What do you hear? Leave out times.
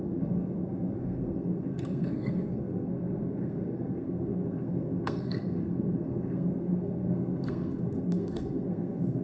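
Metal spoon and fork clinking and scraping against a ceramic plate while eating rice and fish.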